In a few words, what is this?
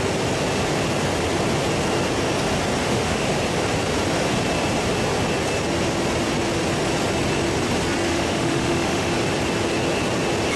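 processing machinery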